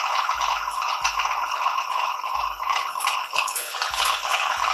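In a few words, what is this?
hand mixer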